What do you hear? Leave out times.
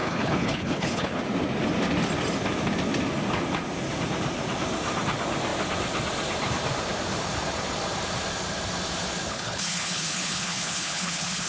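Passenger coaches of a steam-hauled train running past, wheels clattering rhythmically over the rail joints.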